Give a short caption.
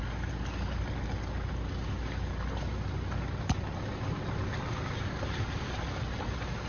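A car driving along a forest road.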